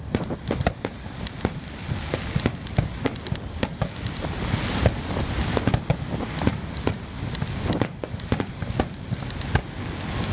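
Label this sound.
fireworks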